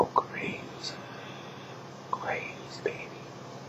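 A baby's soft, breathy vocal sounds: two quick pops at the start, then short squeaks that rise in pitch, the clearest about two and a half seconds in.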